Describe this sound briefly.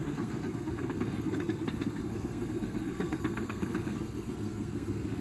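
Caterpillar crawler bulldozers' diesel engines and steel tracks running under load.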